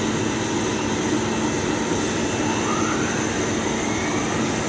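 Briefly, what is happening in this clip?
Steady hum and whir of running machine-shop equipment.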